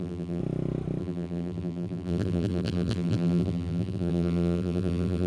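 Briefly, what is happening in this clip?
Small dirt bike engine running steadily at low speed as the bike is ridden slowly.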